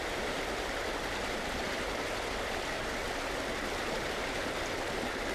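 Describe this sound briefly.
Fast-moving creek current rushing steadily over rocks, with white water breaking close by.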